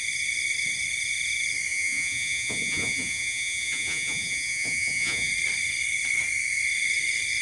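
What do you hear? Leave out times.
Steady night-time chorus of crickets and other insects, ringing continuously at several high pitches.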